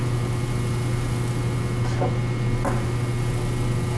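Steady low electrical hum, with one short sharp click a little under three seconds in.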